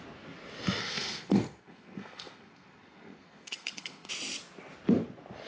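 Handling noise from servicing a baitcasting reel over newspaper: rustling and two sharp knocks as the reel and parts are picked up and set down, and a short hiss about three and a half seconds in.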